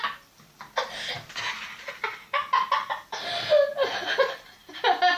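A boy laughing in repeated short bursts.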